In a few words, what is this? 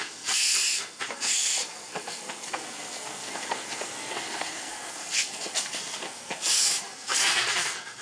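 steam locomotive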